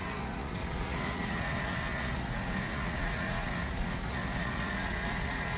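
Off-road trophy truck's big-block V8 engine running as the truck drives across loose desert dirt. A steady high whine sits above the engine from about half a second in.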